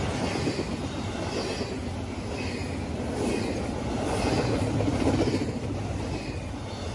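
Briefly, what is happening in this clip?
Double-stack intermodal well cars of a freight train rolling past at close range: a steady rumble of steel wheels on rail with a repeating clickety-clack as the wheelsets pass over the rail joints.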